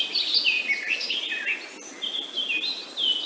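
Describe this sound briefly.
Birds calling.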